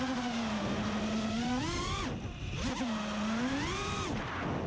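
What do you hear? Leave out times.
FPV quadcopter's electric motors and propellers whining, heard from the onboard camera. The pitch swoops up and down with the throttle.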